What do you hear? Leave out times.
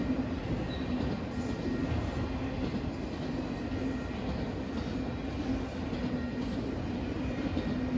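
Freight train of autorack cars rolling steadily past: continuous wheel and car noise on the rails, with a low steady hum underneath.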